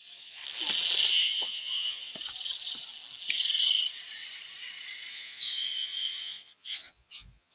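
Fishing reel's drag screaming in a long high-pitched buzz as a big fish strips line off a rod that has just had a bite. The buzz swells and dips, stops about six and a half seconds in, then gives a few short spurts.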